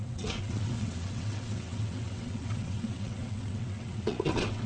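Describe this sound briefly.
Chopped vegetables frying in pans, stirred and scraped with wooden spatulas, with several sharp clinks of utensils against the pans and pot, over a steady low hum.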